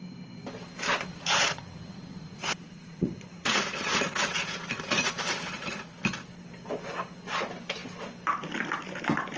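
Kitchen handling sounds: a straw knocking and stirring inside a plastic tumbler, and tongs lifting crisp fish-shaped pastries (bungeoppang) out of a wire air fryer basket onto a ceramic plate. It is a busy run of clicks, scrapes and rustles over a low steady hum, densest in the middle, that cuts off just before the end.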